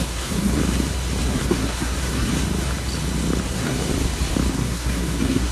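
A tabby cat purring faintly while being stroked, the low rumble swelling and fading in a steady rhythm with its breathing.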